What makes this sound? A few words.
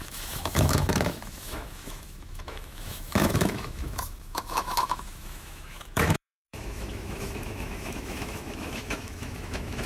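knocks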